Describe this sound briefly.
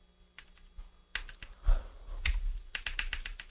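Typing on a computer keyboard: short bursts of rapid keystrokes separated by brief pauses.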